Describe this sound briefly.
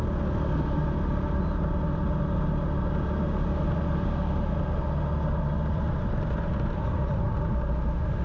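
Motorcycle engine running while riding, over a steady low rumble.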